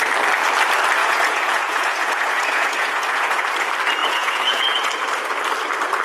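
A crowd applauding, dense and sustained, thinning out near the end.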